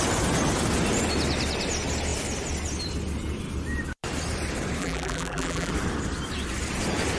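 Outdoor nature ambience: a steady noisy background with a low hum and a few short bird chirps. The sound drops out for an instant about four seconds in.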